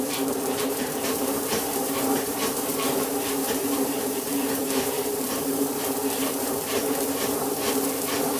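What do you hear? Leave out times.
Wimshurst machine running, a steady whir with a fine sizzling crackle from the high-voltage discharge driving a small electrostatic rotor.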